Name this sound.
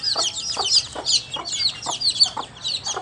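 chicken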